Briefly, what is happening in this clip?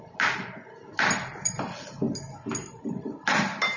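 Kitchen knife slicing button mushrooms on a wooden cutting board: irregular sharp knocks as the blade strikes the board, about seven loud strokes.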